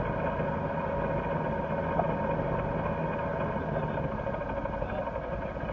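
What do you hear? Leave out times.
Golf cart driving along a paved road.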